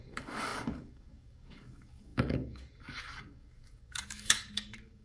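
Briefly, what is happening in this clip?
Desert Eagle pistol being handled.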